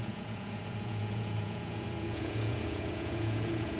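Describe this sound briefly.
Propane forklift engine idling steadily.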